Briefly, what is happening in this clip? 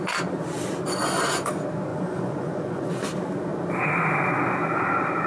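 Small metal baitcasting-reel parts being handled and set down on a wooden workbench.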